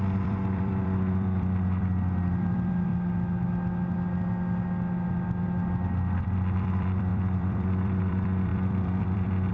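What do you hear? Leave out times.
Sea-Doo personal watercraft engine running steadily under way, a constant loud drone whose pitch dips and rises slightly a few times.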